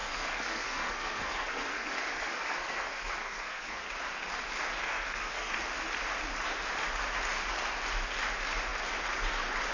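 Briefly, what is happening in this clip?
Audience applauding steadily in a concert hall for the string quartet coming on stage.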